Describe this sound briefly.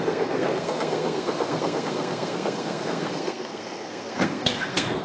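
Automated filling and capping line for plastic oil jugs running: a steady hissing machine noise with conveyor rattle that shifts abruptly several times.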